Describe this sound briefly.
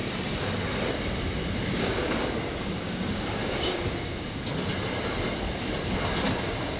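Container freight train wagons rolling past close by. The wheels make a steady rumble.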